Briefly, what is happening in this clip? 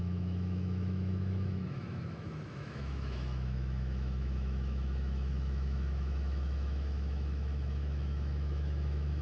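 Mercedes-Benz Axor 1933 truck's straight-six diesel engine droning steadily under way, heard from inside the cab.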